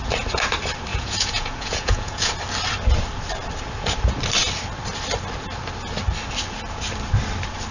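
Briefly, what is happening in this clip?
Paper being torn and handled by hand: irregular short rips and crackly rustles, on and off.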